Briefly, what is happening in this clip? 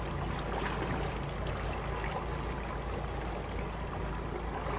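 Steady wash of water along a fishing boat's hull, with a low steady hum underneath.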